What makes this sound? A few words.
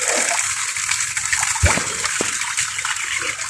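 ambient noise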